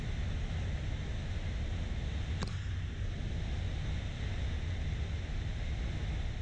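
Waterfall pouring into its plunge pool: a loud, steady roar of falling water, heavy in the low end, with a brief faint click about two and a half seconds in.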